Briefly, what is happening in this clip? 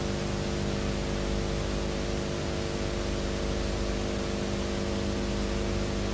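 Steady electrical hum with a constant hiss and nothing else: the noise of a silent film's transfer, with no soundtrack of its own.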